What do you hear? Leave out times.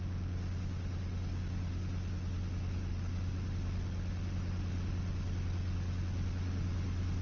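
Avro 504K biplane's rotary engine running in flight, a loud, steady drone.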